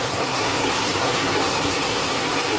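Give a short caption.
Turbocharged LS V8 race engine with open exhaust outlets running steadily on its first start.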